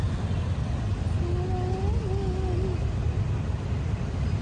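Wind rumble on the microphone and traffic noise while riding on the back of a motorbike, with a short wavering tone about one and a half seconds in.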